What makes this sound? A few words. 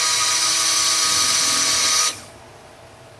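stick blender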